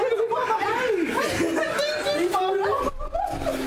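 A small group of people talking over one another and chuckling and laughing.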